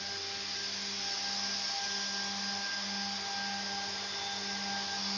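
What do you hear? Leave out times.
Edgebanding machine running with its dust extraction.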